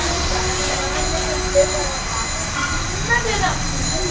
Saundatti, Near Khadi Kendra, Muezzin / bells / insect
India, Karnataka, Saundatti, Muezzin, bells, insect
Karnataka, India, 19 February 2011